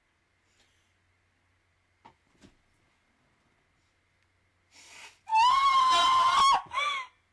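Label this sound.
woman screaming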